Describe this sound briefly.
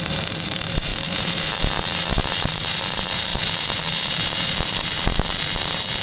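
Panasonic robotic arc welder at work: a steady hiss of the welding arc with scattered crackles, over a constant machine hum.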